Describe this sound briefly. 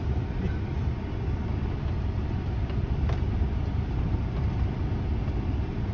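Low, steady rumble of a car driving slowly over a rough dirt road, heard from inside the cabin, with a few light knocks.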